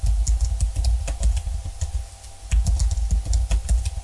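Typing on a computer keyboard: an irregular run of keystrokes, a short lull about two seconds in, then more quick keystrokes.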